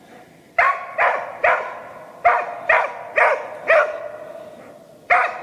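Hunting laika barking at a small furbearer treed in a spruce, baying to hold it in place for the hunter. Eight sharp barks: a run of three, a run of four, then one more about a second and a half later.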